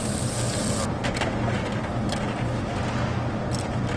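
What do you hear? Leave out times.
Steady grill and kitchen noise, a low hum under a hiss.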